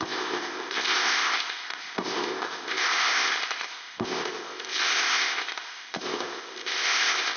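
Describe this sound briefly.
A 19-shot consumer firework cake firing.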